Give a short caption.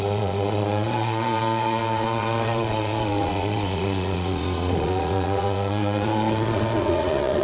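MotoGP racing motorcycle engines at high revs. The pitch dips and climbs several times.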